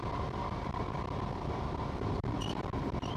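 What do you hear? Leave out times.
Singapore MRT train running at speed, heard from inside the carriage: a steady rumble of wheels on rail with a constant motor hum.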